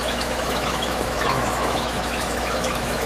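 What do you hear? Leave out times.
Aquarium water trickling and dripping steadily, with many small irregular drips over a low steady hum, the running sound of the fish tank's water circulation.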